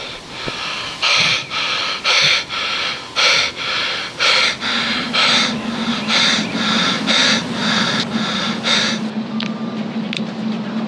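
A man breathing hard and fast after a run, heavy out-of-breath pants about two a second, which stop about eight and a half seconds in. Two short clicks follow, and a low steady hum runs underneath from about halfway.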